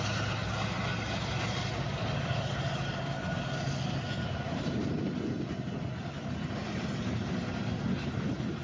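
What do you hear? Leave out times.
Union Pacific diesel-electric freight locomotives passing close by, their engines droning.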